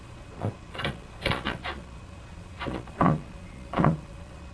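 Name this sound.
knocks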